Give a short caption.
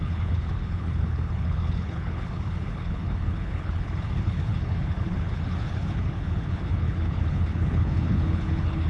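Heavy dump truck's diesel engine running steadily as it tips its bed to dump a load of dirt and rock.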